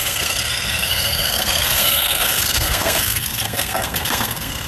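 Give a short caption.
Toy RC truck's electric motor whining and its tyres hissing on concrete.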